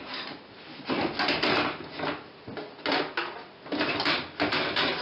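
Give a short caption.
The hard plastic rear cabinet of a 14-inch Samsung CRT television is being worked loose and slid off by hand. It makes an irregular run of knocks, clicks and scraping.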